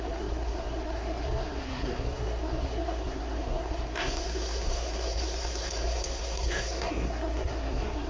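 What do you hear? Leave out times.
Pulsed jewelry laser welder firing single shots to core weld a post onto a sterling silver earring. Each shot is a sharp click.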